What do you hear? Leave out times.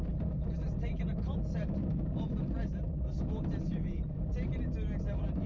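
Loud, steady driving rumble inside the GFG Style Kangaroo electric SUV, tyre and wind noise with no engine note. Voices talk faintly under it.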